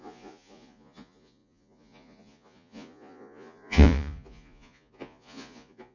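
Hands working the black plastic housing and brush roll of a Bissell StainPro carpet cleaner, with rubbing, scraping and small plastic knocks. A loud single thud comes a little before four seconds in, followed by a few lighter clicks and knocks, as the brush roll and belt are fitted into place.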